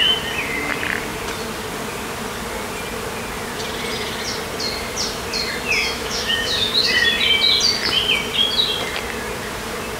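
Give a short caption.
A songbird singing.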